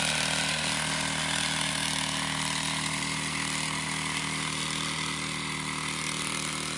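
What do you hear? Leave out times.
Tasco TF 820 backpack power sprayer's small two-stroke engine running steadily while spraying through a six-nozzle boom.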